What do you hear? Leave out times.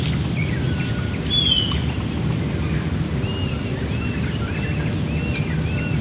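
Lakeside morning ambience: a steady, high-pitched insect drone runs throughout, with birds chirping and whistling in short calls here and there over a low background rumble.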